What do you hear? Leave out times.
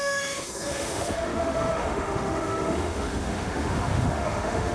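TGM4 diesel-hydraulic shunting locomotive running.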